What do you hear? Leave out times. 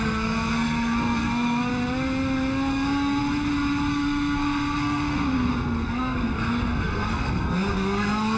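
K20 four-cylinder engine of a K-swapped Honda EG hatchback race car at full throttle, heard from inside the cockpit.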